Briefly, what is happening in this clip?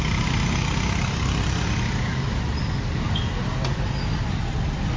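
Street traffic: vehicle engines running with a steady, dense low rumble, and a few short faint high tones here and there.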